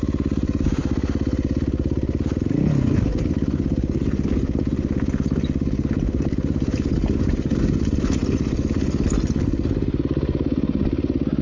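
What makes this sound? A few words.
dirt bike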